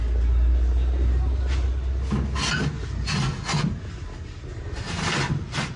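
A hand rubbing and brushing over brass elephant figurines in about six short scraping strokes, with a low rumble in the first two seconds.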